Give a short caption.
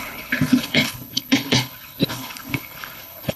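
Close-up mouth sounds of chewing food, with small clicks from a fork and plate.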